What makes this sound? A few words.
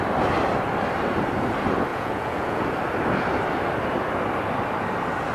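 jet engine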